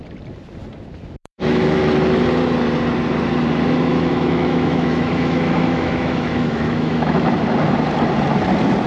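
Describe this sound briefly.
Snowmobile engine running at a steady speed, heard from the rider's seat.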